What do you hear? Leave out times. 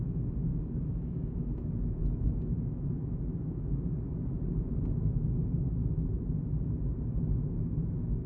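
A car driving at speed on a paved highway: a steady low rumble of tyre and engine noise.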